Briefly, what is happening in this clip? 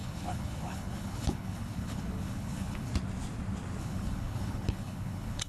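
Soccer ball being passed back and forth on grass.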